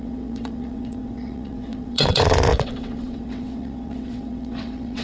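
Steady low hum of kitchen room tone, broken once about two seconds in by a loud half-second bump.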